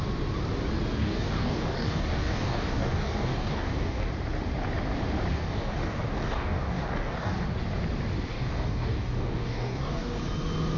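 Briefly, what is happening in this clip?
Kawasaki jet ski running at speed, with heavy wind buffeting the microphone and water rushing along the hull.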